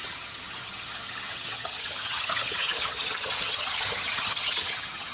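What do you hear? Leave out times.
Water from a pull-out sink sprayer running over a shaved scalp and splashing into a shampoo basin: a steady spray with small irregular splashes.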